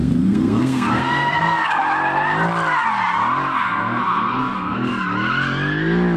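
Mercedes-AMG GT's twin-turbo V8 revving up and down about six times as the car drifts sideways, with the rear tyres squealing in a steady screech from about a second in. The tyre squeal cuts off near the end while the engine keeps running.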